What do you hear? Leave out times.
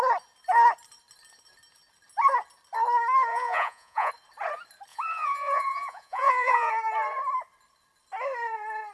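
A young Griffon Bleu de Gascogne hound baying: a quick run of short bays.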